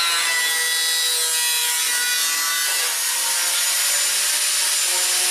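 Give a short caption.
Electric angle grinder with a thin cutoff wheel cutting through the steel sheet of a 1968 Triumph TR250's lower front fender. It makes a loud, continuous grinding screech, and the motor's whine rises and falls as the disc bites into the metal and eases off, with a few brief dips along the way.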